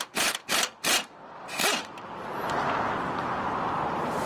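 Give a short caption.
Air impact wrench removing the bolts that hold a steering bell crank to the truck frame.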